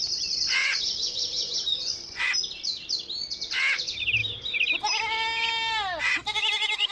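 Many small birds chirping and twittering in high, rapid trills, with a goat bleating in a long wavering call over the last couple of seconds.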